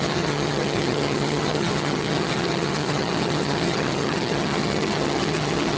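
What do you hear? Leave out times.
Modern diesel tractors driving past one after another in a convoy: a steady mix of engine drone and tyre noise.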